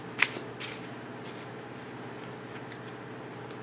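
A deck of tarot cards being shuffled by hand: three sharp card snaps in the first second, then quieter shuffling.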